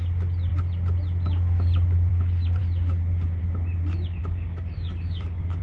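Cleaver chopping garlic on a round wooden chopping block, in quick knocks about three a second. Many short, falling bird chirps and a steady low hum are heard with it.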